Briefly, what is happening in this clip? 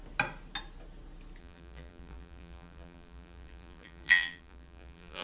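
Spoons clinking against soup bowls at a quiet dinner table: a few faint separate clinks.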